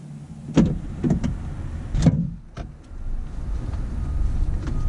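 Ford F-150 pickup's driver door unlatched and swung open, with three loud knocks and clunks a second or so apart as a person climbs into the cab. From about halfway in, a steady outside rumble comes in through the open door.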